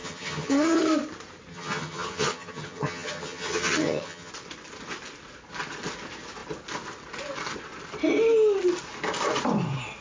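Wrapping paper crackling and tearing as a child unwraps a Christmas present, in several short sharp bursts. Two brief voiced exclamations break in, about half a second in and near the end.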